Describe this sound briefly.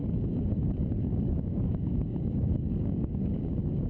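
Loud, steady wind rushing over the microphone of a camera mounted on a hang glider's keel in flight. It is mostly low in pitch and holds steady throughout.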